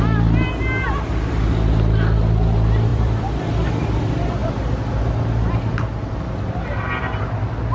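Distant shouts and calls from players on a training pitch, short rising and falling cries, over a steady low hum, with one sharp click about five and a half seconds in.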